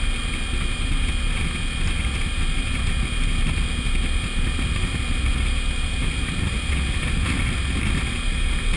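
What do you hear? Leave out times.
Suzuki V-Strom DL1000's V-twin engine running steadily at cruising speed, with wind rumbling heavily on the bike-mounted camera's microphone.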